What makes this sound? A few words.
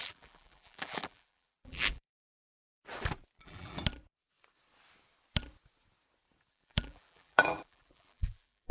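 crunching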